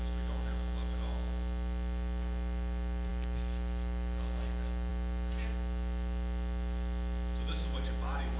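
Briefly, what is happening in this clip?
Steady electrical mains hum with a stack of overtones, unchanging throughout.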